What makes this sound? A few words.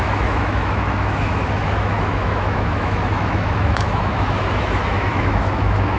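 golf putter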